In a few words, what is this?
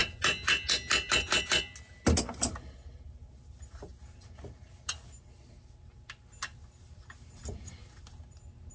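hammer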